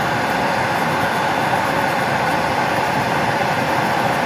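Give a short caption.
Steady whir of a small motor or fan with a few fixed tones running through it, under faint scratching of a hand nail file on a fingernail.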